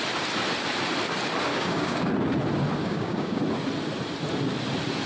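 Loud, steady rush of a torrent of floodwater pouring down a slope into a flooded street, mixed with heavy rain, with a deeper rumble building from about one and a half seconds in.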